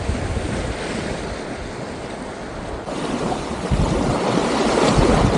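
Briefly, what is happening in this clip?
Sea surf washing on a sandy shore under a steady wind.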